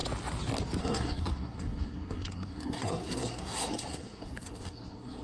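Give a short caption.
Zamberlan leather hiking boots stomping on flattened cardboard boxes and stepping on concrete: irregular thuds with cardboard crunching.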